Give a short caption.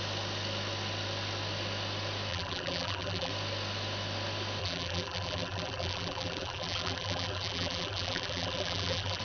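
Aquarium pump humming steadily, with a constant hiss of bubbling water.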